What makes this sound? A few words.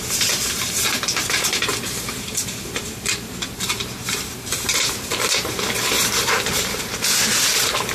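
plastic bag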